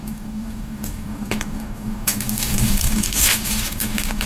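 Plastic shrink-wrap foil on a vinyl LP crinkling and tearing as a knife is drawn through it. It is faint at first, then loud and dense from about halfway in.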